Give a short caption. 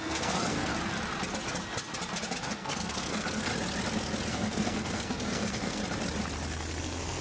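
Pratt & Whitney R-2800 Double Wasp twin-row, 18-cylinder radial aircraft engines starting and running.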